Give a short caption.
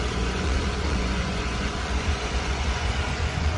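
Motor vehicle running with a steady low rumble.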